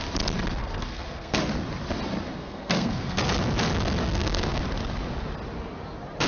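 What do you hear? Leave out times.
Aerial firework shells bursting in quick succession: sharp bangs over deep rolling booms, very loud.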